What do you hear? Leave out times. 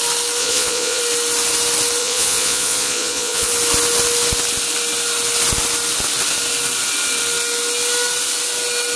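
Upright vacuum cleaner running steadily on carpet, its motor holding one constant hum over a high rushing hiss, with scattered crunches and clicks as bits of debris are sucked up.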